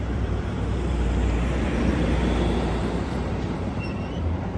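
Amtrak Capitol Corridor bilevel passenger cars rolling past on the rails as the train pulls out of the station: a steady, loud rumble of wheels on track, ending with the rear cab car going by.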